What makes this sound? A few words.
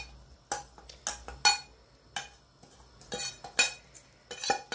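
spoon and pot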